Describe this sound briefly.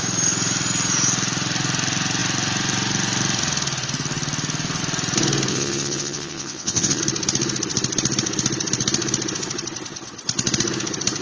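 Old Briggs & Stratton four-stroke riding-mower engine running on propane fed through a grill regulator, driving along under its own power.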